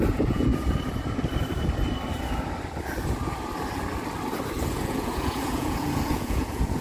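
Steady low rumble of a vehicle moving along a paved street, with no clear engine note.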